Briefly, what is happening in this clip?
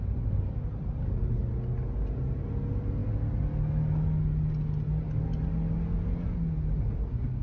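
A car engine heard from inside the cabin, its pitch repeatedly climbing under acceleration and dropping at shifts and lifts, over steady low road rumble.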